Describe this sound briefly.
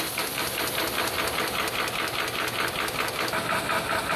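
Horizon AFC-566FG automatic paper folding machine running, with a fast, even mechanical clatter as sheets feed through its fold plates and rollers.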